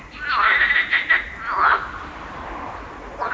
Botanical Gardens of Strasbourg University, Rue Goethe, Strasbourg, Frankreich - night frogs
night frogs in town during tteh confinement